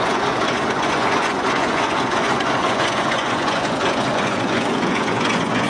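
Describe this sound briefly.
Tractor engine running steadily, with the front-mounted reaper attached.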